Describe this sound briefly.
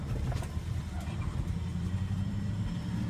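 Ford F-350's V8 running through new headers and a large semi-truck muffler, heard from inside the cab while driving: a steady low drone with hardly any exhaust note, so quiet that the engine can barely be heard.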